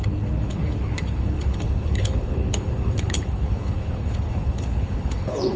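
Scattered light clicks and taps of hand tools and small parts being handled on a dirt bike during oil-filter work, over a steady low rumble. Short high chirps start near the end.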